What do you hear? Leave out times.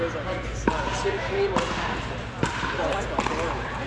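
Pickleball play: irregular sharp pops of paddles hitting the plastic ball, and the ball bouncing on the court, from several courts at once, over steady background chatter.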